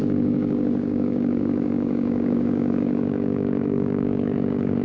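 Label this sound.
car exhaust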